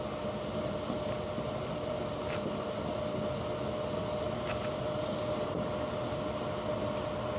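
Steady background hum with one constant mid-pitched tone, broken twice by faint brief squeaks.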